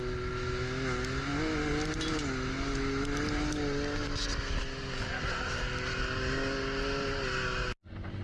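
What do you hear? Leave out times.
Can-Am Maverick X3 side-by-side's turbocharged three-cylinder engine running under changing throttle, its pitch repeatedly rising and falling, with tyre and rolling noise, heard from on board.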